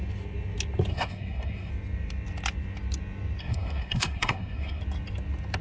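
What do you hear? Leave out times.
Scattered light clicks and rattles of cables, plastic connectors and trim being handled inside a car dashboard's radio opening.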